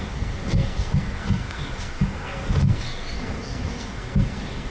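Stylus tapping and dabbing on a tablet screen while painting, heard as scattered soft low thumps, about six of them, the loudest about three seconds in.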